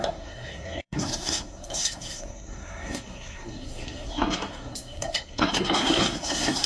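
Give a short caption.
Metal ladle clinking and scraping against a clay cooking pot and a steel serving tray as chicken curry is dished out.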